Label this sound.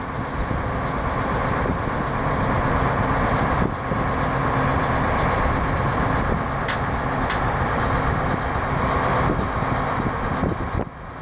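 combine harvester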